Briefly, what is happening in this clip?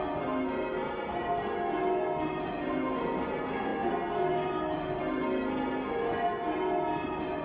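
Change ringing on a ring of church bells cast in 2017, swung full circle by ringers pulling ropes, heard from the ringing chamber below the bells. The strikes come in a steady, even stream of overlapping tones.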